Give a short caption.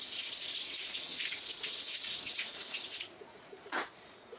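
Food preparation at a kitchen counter: scattered clicks and a few sharp knocks of utensils against a cutting board and a metal can.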